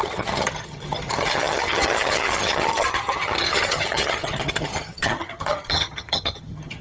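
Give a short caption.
Gloved hands rummaging through rubbish in a wheelie bin.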